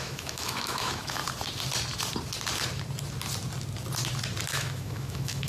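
Foil Pokémon card booster pack wrapper crinkling faintly in the hands as it is slowly peeled open, with scattered small crackles and a few louder crinkles near the end.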